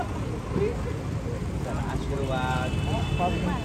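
Scattered voices of people nearby over a steady low rumble. In the last second and a half a high, steady ringing tone comes in.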